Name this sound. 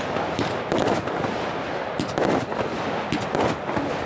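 fireworks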